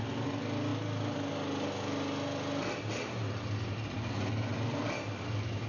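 Honda CG 125 motorcycle's single-cylinder four-stroke engine running steadily at idle.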